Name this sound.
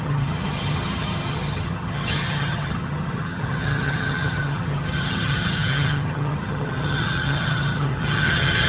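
breathing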